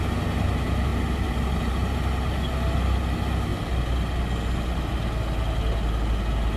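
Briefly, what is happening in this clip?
Heavy diesel engine of road-construction machinery running steadily with a deep low drone.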